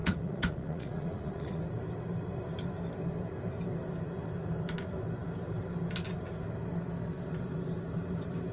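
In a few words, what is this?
hammer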